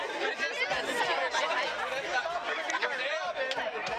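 Chatter of many people talking over one another at once, a dense babble of voices with no single speaker standing out.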